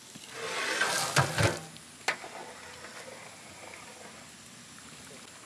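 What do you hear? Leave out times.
Rock salt tipped into a big pot of cooking biryani.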